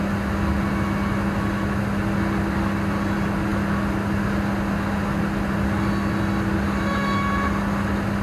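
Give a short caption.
A steady low hum over a faint hiss, unchanging throughout.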